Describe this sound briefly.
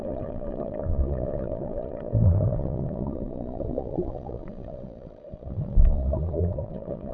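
Underwater ambience as picked up by a submerged camera: a steady muffled rush of water.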